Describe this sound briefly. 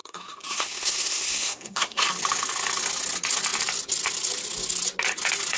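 Sandpaper rubbed by hand back and forth over a wooden knife handle.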